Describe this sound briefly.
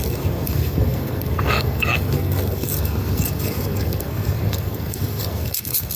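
Walnut kernels being crushed with a hand-held stone on a flat stone slab: crunching and gritty scraping of stone on stone, in irregular strokes, with a steady low rumble underneath.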